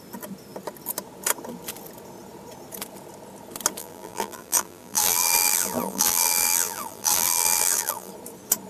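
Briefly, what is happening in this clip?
Cordless power drill running in about eight short bursts, each with a steady motor whine.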